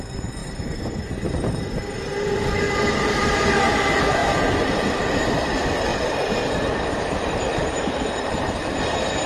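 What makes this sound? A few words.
passenger train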